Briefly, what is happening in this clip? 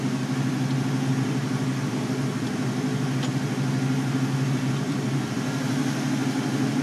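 Steady low mechanical hum that does not change.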